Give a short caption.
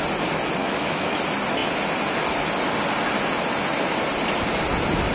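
Muddy floodwater rushing down a street in a steady roar of running water.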